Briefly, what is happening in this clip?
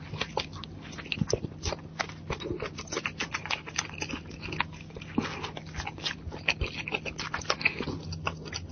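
Close-miked biting and chewing of a cheeseburger: a dense run of wet clicks, smacks and crunches from the mouth.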